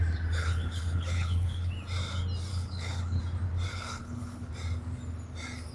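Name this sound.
breathing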